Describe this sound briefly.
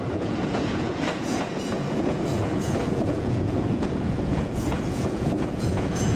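A JR Kyushu 787 series electric train, the '36ぷらす3' set, rolling past at low speed. Its wheels clatter over rail joints and points in a steady running noise. Brief high wheel squeals come here and there.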